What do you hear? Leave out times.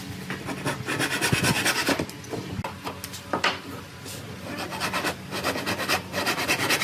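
Wood being scraped by hand with an abrasive tool, in fast rasping strokes.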